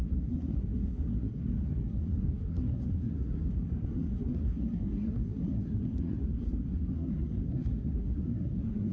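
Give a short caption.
Cabin noise inside a jet airliner during the takeoff roll: the engines at takeoff power and the wheels running on the runway make a steady low rumble heard through the cabin.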